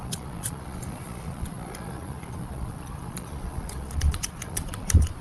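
Small metallic clicks and scrapes of a pick tool against a lawn mower carburetor as the brass emulsion tube is pushed out. The clicks come closer together in the last two seconds, with two dull knocks among them.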